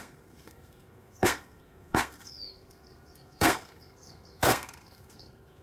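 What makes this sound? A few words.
cleaver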